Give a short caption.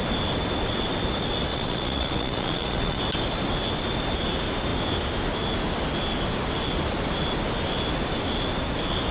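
A chorus of night-calling insects: a steady high-pitched trill.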